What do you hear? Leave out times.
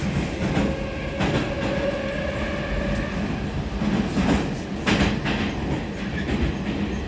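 81-726.1 "Baltiets" metro train pulling away and accelerating.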